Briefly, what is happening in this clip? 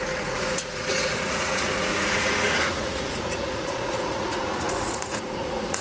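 Stick (shielded metal arc) welding on steel: the electrode's arc crackling and sizzling steadily as it lays a bead, with a few sharp pops and a steady faint hum underneath.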